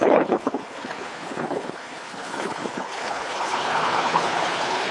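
Street traffic: a passing car's engine and tyres, rising steadily in level through the second half, with some wind on the microphone.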